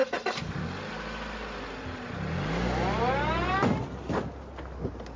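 A car engine starts and runs, and a rising whine builds. About four seconds in there is a sharp crash, followed by a few small knocks: a car backing into another car.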